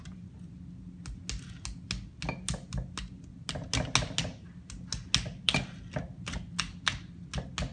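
Hands patting and slapping a solid lump of clay: an irregular run of sharp slaps, two or three a second, starting about a second in.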